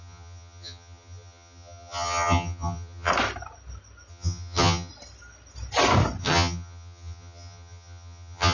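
Knocks and thuds as a Lexus LS 430 alternator is handled and turned over on a concrete floor during reassembly. A longer scraping knock comes about one and a half seconds in, then single knocks, and a quick pair of knocks near the end.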